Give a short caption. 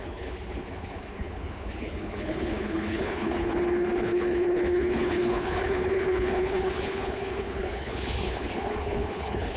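Z2N double-deck electric commuter train of the RER D running past on the rails, with a steady rumble of wheels on track.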